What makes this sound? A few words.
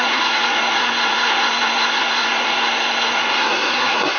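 milling machine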